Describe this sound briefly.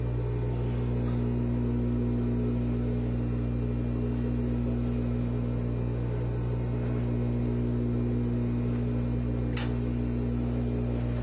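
Steady low electrical hum.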